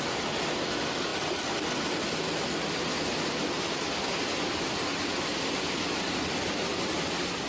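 Lionel O gauge toy steam locomotive and freight cars running on tubular three-rail track: a steady rolling rumble of the wheels and motor, easing slightly near the end.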